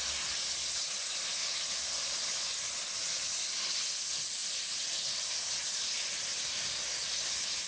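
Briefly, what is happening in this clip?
Southern Railway USA class 0-6-0 tank engine No. 30065 starting a train.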